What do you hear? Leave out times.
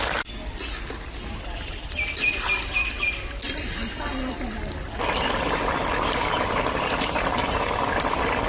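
Fish curry boiling hard in a metal kadai over a wood fire, bubbling and hissing.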